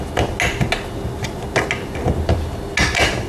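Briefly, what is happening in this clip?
Irregular small metal clicks and taps as a clevis pin is worked through the garage door opener rail's header bracket by hand.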